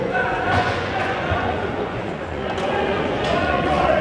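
Indoor ball hockey rink sounds: muffled voices of players and spectators echoing in the arena, with a few sharp knocks of the ball and sticks on the sport-court floor.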